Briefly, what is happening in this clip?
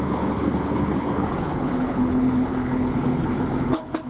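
Heavy Scania diesel truck engines running as the trucks work and move off with loaded trailers.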